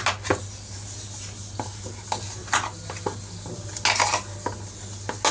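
Hand kneading moist sattu dough in a plastic bowl: irregular soft taps and clicks of hand and dough against the bowl, over a faint steady low hum.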